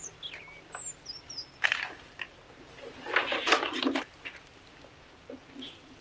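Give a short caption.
Rustling and clunking of a load of bags and luggage being shifted and set down, in a few bursts.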